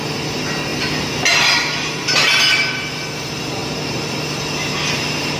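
Two short metallic clatters with a ringing tone, about a second apart near the start, over a steady low hum. The clatters are metal being handled or knocked on a duct-installation job.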